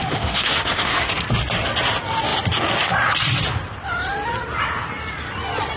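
Kittens scrambling about in a cardboard box: scratchy rustling and clicking of claws on cardboard and blanket, with a louder rustle about three seconds in. Faint, high kitten mews follow in the last couple of seconds.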